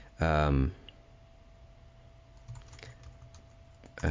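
Computer keyboard typing, a few faint keystrokes as a word is typed, between two short hummed vocal sounds from the typist about half a second in and near the end, which are louder than the typing.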